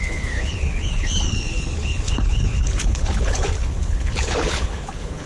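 A high whistle: one falling note, then a wavering run of short notes that stops about two and a half seconds in, over a steady low rumble with a few brief knocks.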